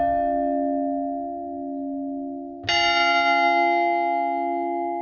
Escautpont US, Escautpont, France - Escautpont (Nord) - église St-Armand
Escautpont (Nord)
église St-Armand
Le Glas